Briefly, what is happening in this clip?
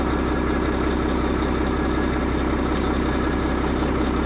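Wheel loader's diesel engine running steadily at low revs, with an even, unchanging drone.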